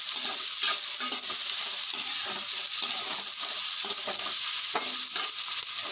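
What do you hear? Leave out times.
Chopped onions and ginger sizzling in hot oil in a kadhai, stirred with a metal spatula that scrapes and knocks irregularly against the pan.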